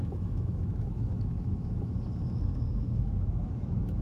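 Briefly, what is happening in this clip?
Steady low rumble of a car's engine and tyres, heard from inside the cabin while driving slowly along a street.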